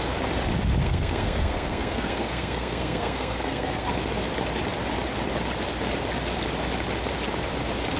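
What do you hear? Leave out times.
Steady typhoon rain falling on a wet concrete yard and foliage.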